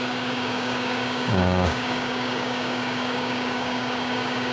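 Steady low electrical or fan hum over a faint hiss, with a short hummed 'mm' from a man about one and a half seconds in.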